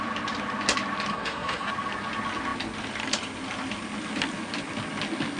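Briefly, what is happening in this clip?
Bachmann class 350 EMU model train in OO gauge running on the track.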